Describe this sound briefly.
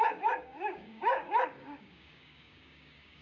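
A black-and-tan shepherd-type dog barking in repeated volleys of several quick barks.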